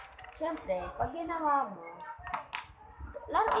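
A girl's voice talking and chattering, with a couple of light clicks a little past the middle.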